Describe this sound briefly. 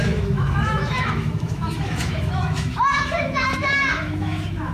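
Children's voices chattering and calling.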